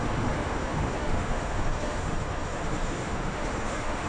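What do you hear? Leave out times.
Road traffic on a busy street: a steady rush of passing cars, swelling and easing as vehicles go by.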